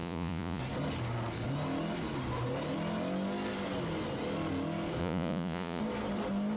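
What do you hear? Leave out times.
Ford Escort Mk1 rally car's engine heard from inside the cockpit, revving up and falling back over and over as the car accelerates, lifts off and shifts through the corners.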